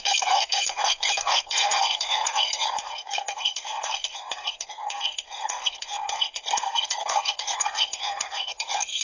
Stirring drink in a coffee mug with a spoon.
ceramic, coffee, cup, metallic, mug, scrape, spoon, stir, stirring